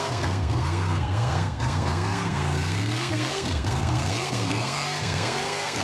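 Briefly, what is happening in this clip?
Formula Offroad buggy's engine revving hard on a steep dirt hill climb, its pitch swinging up and down over and over as the paddle tyres spin and catch.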